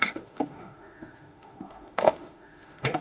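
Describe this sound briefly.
Clear tape and black plastic parcel wrapping being crinkled, picked at and pulled by hand, in irregular bursts of crackling and tearing with sharp clicks. The wrapping is too strong to tear open by hand.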